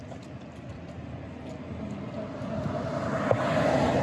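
A motor vehicle approaching on the street, its engine and tyre noise swelling steadily louder and peaking near the end.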